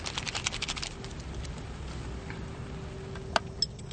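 A plastic ramen sachet crinkling and crackling for about a second and a half as it is torn open and squeezed out over the pot, followed by a faint steady hum and one sharp tap near the end.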